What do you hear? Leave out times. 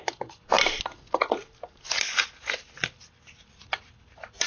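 Steel drum-brake shoes, return and hold-down springs and adjuster hardware clicking, clinking and scraping against a rear axle's brake backing plate as they are fitted by hand, in irregular clusters of sharp metallic ticks.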